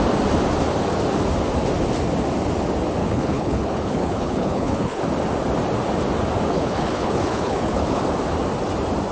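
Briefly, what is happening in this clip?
Ocean surf: waves breaking and washing up a sandy beach in a steady rush, with some wind on the microphone.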